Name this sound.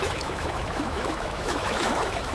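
lake water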